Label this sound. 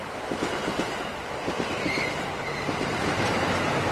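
passenger train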